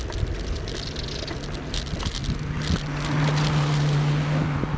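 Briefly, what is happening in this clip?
Ride-along noise from a moving vehicle: wind on the microphone and frequent rattling knocks.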